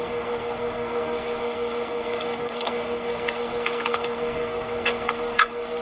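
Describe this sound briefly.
A steady hum with a few short, sharp clicks scattered through it.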